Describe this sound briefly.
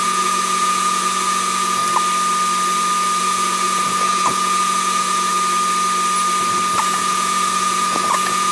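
A small electric motor, like a bench blower or fan, running steadily with a constant high whine over an airy hiss, with faint light ticks now and then.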